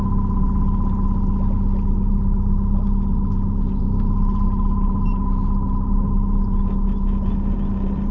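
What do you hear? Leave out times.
A small boat's motor running steadily at slow trolling speed, a constant hum with water sloshing along the hull.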